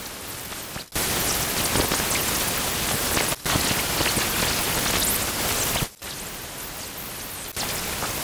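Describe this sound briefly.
Mini wire cup brush on an angle grinder scouring an aluminium engine head cover, heard sped up as a steady, rain-like hiss.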